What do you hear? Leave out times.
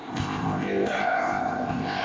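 Basketball game sound in a gym: a ball bouncing on the hardwood court, sneakers squeaking, and voices from players and the crowd.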